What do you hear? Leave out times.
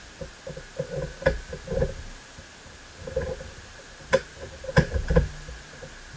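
Handling of a scoped .30-06 rifle and gear on a shooting bench: a run of scattered clicks and knocks.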